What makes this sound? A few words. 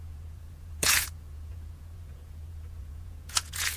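knife scraping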